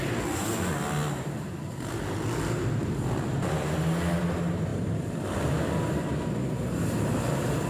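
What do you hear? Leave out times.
Several sport quad bikes' engines revving up and falling back over and over as the quads ride the dirt track's jumps, with no break in the engine noise.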